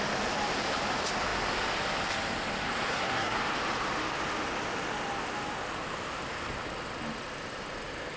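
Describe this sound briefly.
Mercedes-Benz convertible's power soft top closing: the roof mechanism runs steadily as the fabric top rises over the cabin.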